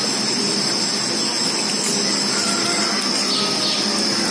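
Insects trilling steadily at a high pitch, with a few faint clicks.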